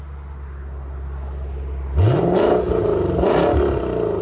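Lexus RC F's 5.0 L V8 exhaust with Valvetronic Designs mufflers, valves open: steady idle, then two quick throttle blips about two seconds in and a second apart, each rising sharply in pitch and dropping back to idle.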